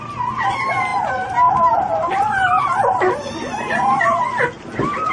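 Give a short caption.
A litter of kittens mewing and whining all at once as they feed.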